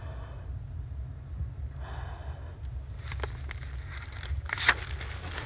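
Two slow breaths through a full-face respirator, followed by rustling, scraping and clicks of someone moving about, with one sharp loud brushing sound about four and a half seconds in. A steady low hum runs underneath.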